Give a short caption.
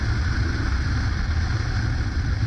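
Yamaha Ténéré adventure motorcycle riding at steady cruising speed.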